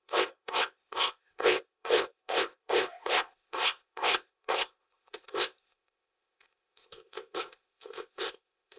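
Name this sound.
file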